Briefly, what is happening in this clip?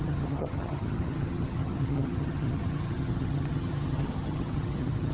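The Polonia ferry's diesel engines drone steadily under way, mixed with wind rumbling on the microphone.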